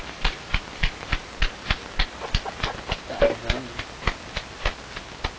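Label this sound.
tortilla patting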